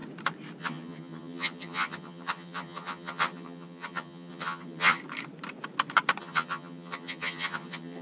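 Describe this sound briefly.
Plastic clicking and rattling of an interactive dog puzzle toy as a dog noses and slides its rods to uncover the treat pots. The clicks come in irregular clusters.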